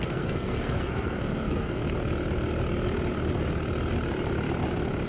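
2018 GasGas 250XC dirt bike's 250 cc two-stroke engine running at a steady, nearly unchanging pitch.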